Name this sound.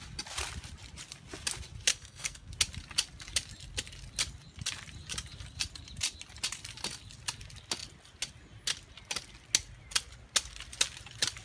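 machete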